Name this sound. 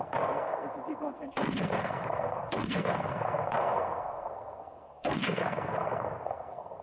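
shotgun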